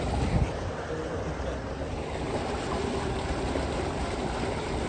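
Steady rush of water flowing in a farm irrigation channel and concrete trough, with a low steady rumble underneath.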